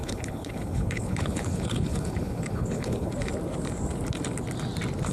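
Cats eating from plastic trays: many small, irregular crunching clicks of dry kibble being chewed, over a low background rumble.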